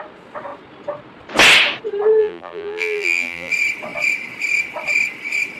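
A small brass puja hand bell being rung steadily, about three strikes a second, from about three seconds in. Before it, about a second in, there is a short loud hiss.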